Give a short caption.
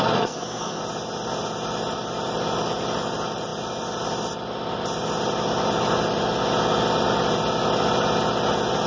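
Compressed-air paint spray gun hissing in two passes.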